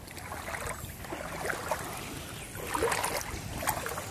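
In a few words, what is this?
wading footsteps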